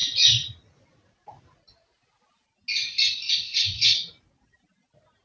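A bird chirping in two short runs of rapid, high-pitched chirps: about three right at the start, and about five in a slightly longer run from about two and a half seconds in.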